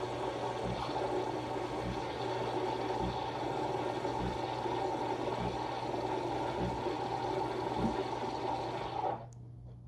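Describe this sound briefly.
Mr. Coffee Prima Latte Luxe espresso machine's automatic milk frother frothing milk into a mug.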